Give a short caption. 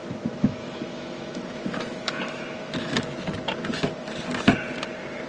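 Steady hum in the cockpit of a Pilatus PC-24 parked with its engines not yet started, over scattered clicks, knocks and rustles as the crew handle switches, seat belts, headsets and sunglasses.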